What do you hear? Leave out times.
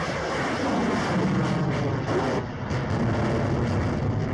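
Missile launches: rocket motors roaring as the missiles climb away, a continuous rushing roar whose tone sweeps as it goes.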